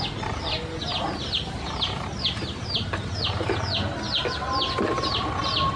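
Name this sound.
duckling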